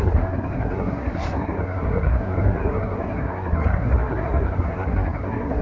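Steady low rumble, like a motor or distant traffic, with a few faint light ticks.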